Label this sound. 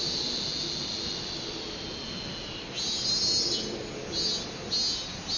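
cicada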